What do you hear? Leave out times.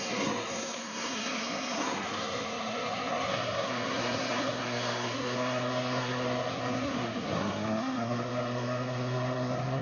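Engine of a lifted square-body Chevy mud truck running hard at high revs while it churns through a mud hole.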